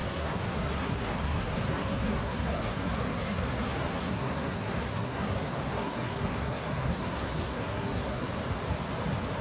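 Muddy flash-flood runoff rushing down a rocky creek channel that is normally dry: a steady rush of water.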